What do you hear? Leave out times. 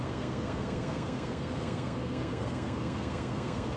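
Harvest machinery engines running steadily in a soybean field, a steady engine drone under heavy rumbling noise.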